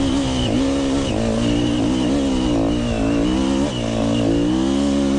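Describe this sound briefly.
KTM dirt bike engine running under load.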